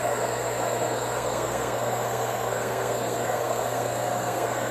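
Handheld gas torch burning with a steady hiss, its blue flame heating a stuck plug in an engine block to loosen it.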